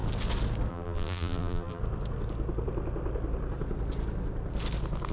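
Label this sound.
footsteps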